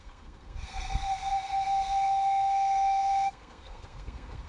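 Miniature steam locomotive's whistle blowing one long steady note of about two and a half seconds, then cut off sharply.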